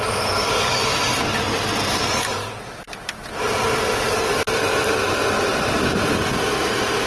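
1991 Chevrolet S10's heater and air-conditioning blower fan blowing air through the dash vents. The rush drops away briefly about three seconds in and again near the end as the climate-control sliders are moved, with a few sharp plastic clicks from the sliders.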